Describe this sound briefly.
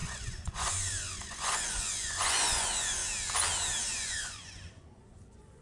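Bosch GSB 550 impact drill run with no load in several trigger pulls, likely in reverse rotation. Each time its motor whine falls in pitch as it coasts down.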